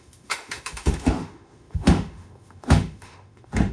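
Four heavy thumps about a second apart, with lighter knocks between them: impacts in a wrestling bout.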